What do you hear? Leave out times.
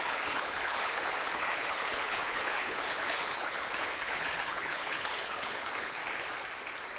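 An audience applauding.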